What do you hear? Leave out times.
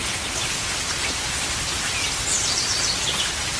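Steady hiss of water, with birds chirping in short rising and falling calls several times.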